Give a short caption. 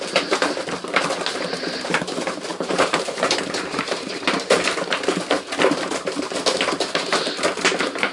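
A flock of domestic pigeons crowding to feed from a hand, cooing, with frequent sharp clicks of beaks pecking seed and wings flapping.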